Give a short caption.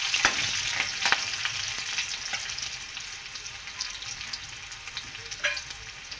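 Garlic and curry leaves sizzling in hot oil in a kadhai during the tempering (phodni), stirred with a metal spoon that knocks and scrapes against the pan.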